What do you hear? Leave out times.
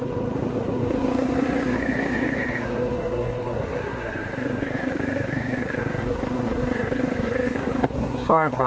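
Motorcycle engine running steadily at cruising speed.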